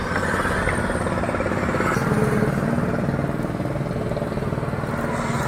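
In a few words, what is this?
spatula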